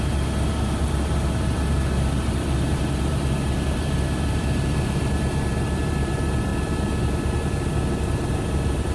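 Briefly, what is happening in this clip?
Helicopter in flight heard from inside the cabin: a loud, steady deep drone of rotor and engine with a steady whine over it.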